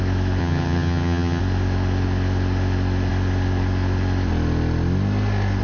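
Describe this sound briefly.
Honda EU1000i inverter generator's engine running steadily under load.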